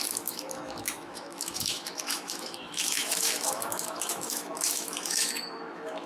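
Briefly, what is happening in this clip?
Clear plastic bag crinkling and rustling in irregular crackles as plastic toy fishing rods are handled and worked out of it.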